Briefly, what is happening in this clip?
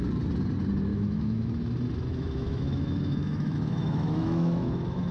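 Yamaha YZ125's single-cylinder two-stroke engine running while riding, its pitch rising several times as the throttle opens and it pulls through the revs.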